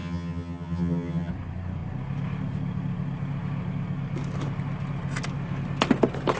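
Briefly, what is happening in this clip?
Truck engine idling steadily as a big off-road tire rolls onto a cardboard box of frozen Hot Pockets and crushes it.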